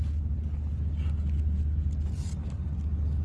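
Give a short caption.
Steady low machinery drone that holds level throughout, with scattered brief clicks and scrapes of gear being handled.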